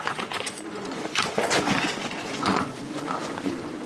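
Fat-tyre hub-drive e-bike rolling over rough, frozen dirt and gravel: tyre crunch with scattered knocks and rattles from the bumps. A faint steady hum comes in about halfway through.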